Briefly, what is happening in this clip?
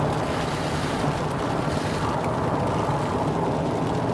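Steady road and engine noise from a moving vehicle, heard inside the cabin.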